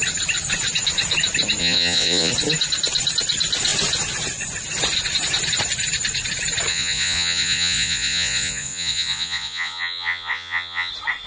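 Night chorus of insects trilling steadily at a high pitch, joined about nine and a half seconds in by a frog calling in a quick run of repeated croaks, a few a second.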